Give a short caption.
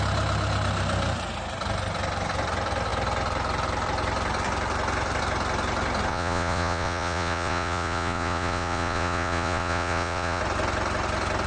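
1972 Ford 5000 tractor engine running steadily under load while pulling a furrowing plough through the field.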